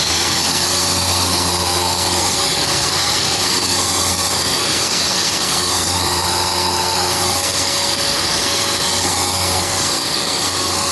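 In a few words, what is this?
drill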